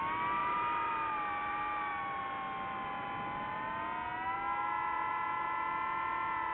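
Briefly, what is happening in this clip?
DJI FPV quadcopter's four motors and propellers whining in flight, several close pitches that drift up and down together with the throttle.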